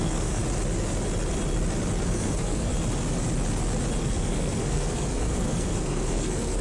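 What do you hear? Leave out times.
D80 combine harvester running under load while harvesting soybeans, heard from the cab: a loud, steady mechanical drone of engine, reel and threshing.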